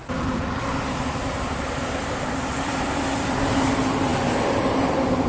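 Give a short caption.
Dump truck passing on a highway: a steady diesel engine hum with tyre and road noise.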